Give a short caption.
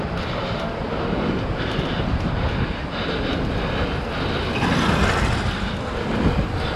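Steady wind rush on the microphone and tyre roar on asphalt from a fixed-gear bicycle riding down a city street.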